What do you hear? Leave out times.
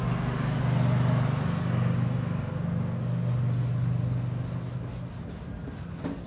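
A whiteboard being wiped with an eraser.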